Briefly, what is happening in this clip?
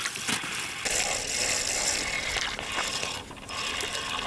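Spinning reel being cranked quickly to wind in the line, its gears whirring with a dense run of fine clicks.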